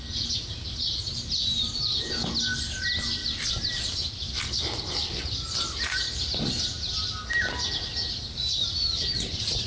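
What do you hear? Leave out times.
A morning chorus of many small birds chirping and calling at once in a dense, high-pitched, overlapping stream, with scattered lower calls from other birds now and then.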